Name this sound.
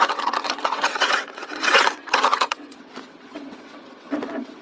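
clothes hangers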